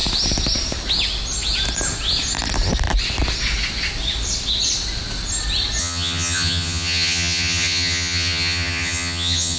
Soundscapes > Nature
Birds on Spring Forest in Ansan-si, South Korea